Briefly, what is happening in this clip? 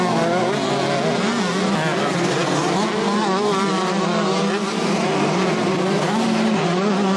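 Several small two-stroke motocross bike engines (125 cc and 65 cc classes) racing at once, revving hard and overlapping, their pitch constantly rising and falling with throttle and gear changes.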